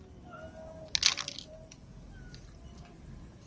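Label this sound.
cat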